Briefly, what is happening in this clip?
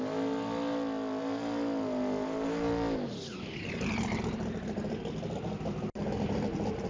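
Small-tire drag race cars' engines.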